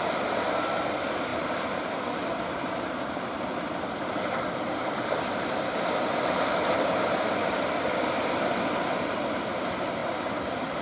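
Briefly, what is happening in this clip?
Steady rush of surf and churning water, with a continuous engine-like drone mixed in.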